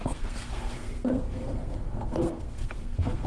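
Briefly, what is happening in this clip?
Plastic trim tool scraping and rubbing along car interior trim panels and leather as the trim is tucked into place, with irregular clicks and knocks.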